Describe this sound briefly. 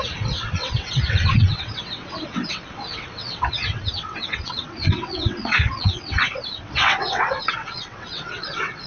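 Birds chirping over and over in short high falling notes.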